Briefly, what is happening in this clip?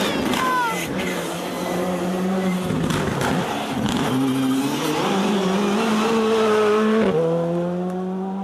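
Rally car engines revving hard, their pitch climbing and dropping through gear changes as one car after another drives past, with some tyre squeal.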